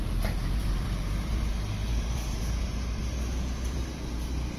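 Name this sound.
bus engine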